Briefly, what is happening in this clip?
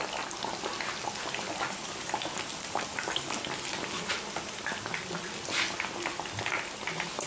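Batter-coated fish pieces frying in hot mustard oil in a pan.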